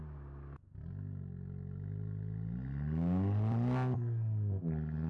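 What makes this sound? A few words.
car exhaust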